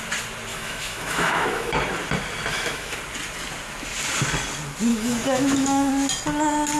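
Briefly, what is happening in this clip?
Fork beating raw egg in a ceramic bowl.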